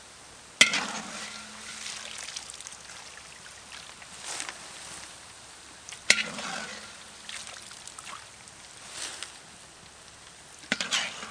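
Deep-frying oil sizzling and crackling as fried grasshoppers are scooped out with a wire strainer. Three sharp knocks, each with a short ring, about half a second in, halfway through and near the end.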